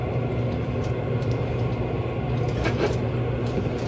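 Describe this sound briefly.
Steady low hum with a few faint light clicks and taps from handling food: cheese cubes taken from a small bowl and set onto puff pastry squares filled with vegetable filling.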